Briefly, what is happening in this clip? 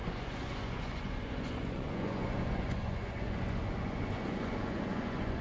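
A sailboat's auxiliary inboard engine running at a steady speed while motor-sailing, with water and wind rushing past the hull.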